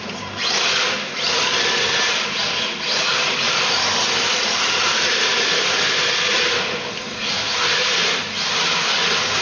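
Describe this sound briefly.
MST-chassis electric RC drift car driving on a tiled floor: its hard drift tyres hiss as they slide, over a faint motor whine, the noise coming in stretches with short breaks as the throttle is worked.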